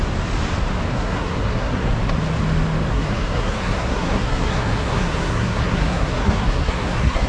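Ocean surf washing and breaking over the rocks along a jetty, a steady rush of water, with wind buffeting the microphone.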